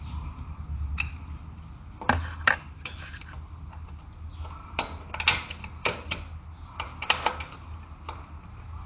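Metal hand tools clicking and clinking against the motorcycle's metal parts: about a dozen sharp clicks in irregular clusters, over a low steady hum.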